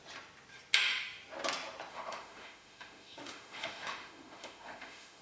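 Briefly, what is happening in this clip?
A small plastic wiring connector being unclipped and pulled apart by hand, with irregular light clicks and taps from handling it and the multimeter's probe leads.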